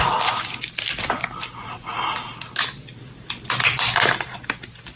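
Plastic packaging being handled: scattered short crinkles and clicks, with a cluster about four seconds in and one sharp crackle near the end.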